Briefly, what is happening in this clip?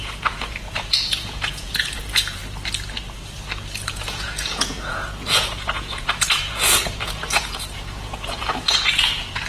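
Close-miked eating of instant noodles: slurping and chewing, with many short wet clicks and smacks from the mouth. A steady low hum runs underneath.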